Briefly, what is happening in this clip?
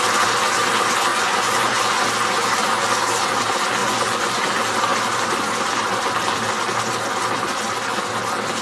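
Red-hot metal ball sizzling in honey: a loud, steady hiss that starts suddenly and slowly fades as the ball cools.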